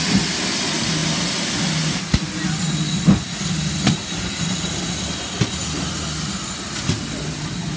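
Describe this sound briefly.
Steam blowing off loudly from the safety valves of GWR Modified Hall 4-6-0 steam locomotive No. 6990 as it stands with its boiler at full pressure.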